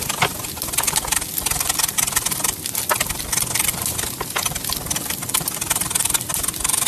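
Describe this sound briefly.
Kitchen knife chopping fresh parsley on a wooden cutting board: quick, uneven taps of the blade on the board, coming in runs with short pauses.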